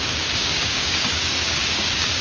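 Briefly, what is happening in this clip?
Steady rain falling: an even, continuous hiss with the odd faint drop tick.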